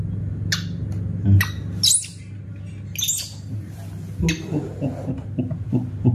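Baby monkey giving two shrill, high-pitched screams a little over a second apart, about two and three seconds in, a tantrum as it demands its milk bottle. Soft clicks and knocks follow in the second half.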